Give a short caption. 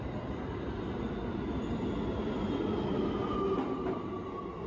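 Kawasaki R211T subway train pulling into the station.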